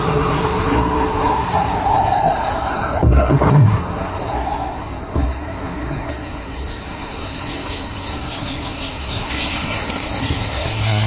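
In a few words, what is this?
washing machine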